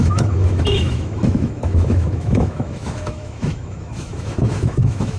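Bunches of bananas being pulled from a cardboard box and set down, a handful of short knocks and rustles at irregular intervals.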